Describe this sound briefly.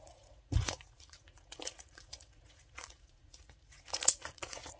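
Homemade glue slime being stretched and squeezed by hand: irregular sticky clicks and crackles, bunched in bursts with short pauses between them.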